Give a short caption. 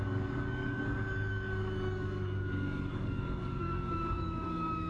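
MD500C helicopter heard from inside the cockpit in flight: the turboshaft engine's steady high whine over the rotor and engine drone.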